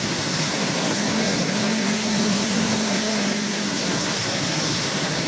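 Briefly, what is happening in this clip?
1972 Ford F100's V8 idling steadily, heard close up in the open engine bay. After a sudden cut, the truck's engine is heard running as it drives along the road.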